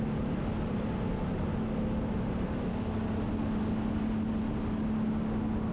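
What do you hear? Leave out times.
Twin outboard motors on a center-console boat running at cruising speed: a steady drone with wind and water rush.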